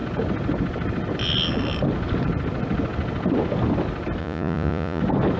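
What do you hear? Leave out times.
Wind buffeting the microphone and water noise around an inflatable boat at sea, rough and uneven with short swells.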